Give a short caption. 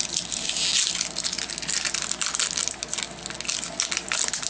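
Crinkling and crackling of a hockey card pack wrapper being torn open and crumpled.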